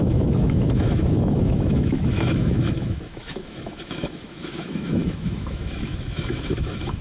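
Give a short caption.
Wind rumbling on the microphone, with choppy water lapping against a small boat's hull.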